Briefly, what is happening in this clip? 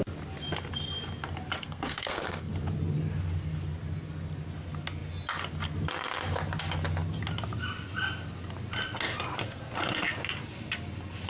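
Hard plastic parts of a toy dough extruder car clicking and knocking as they are handled, taken apart and opened, over a steady low hum.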